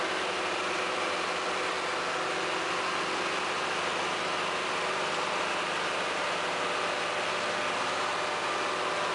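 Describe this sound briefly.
Engines running steadily under a tow through deep mud: a farm tractor pulling a vehicle on a winch cable, with the towed vehicle's own engine also running.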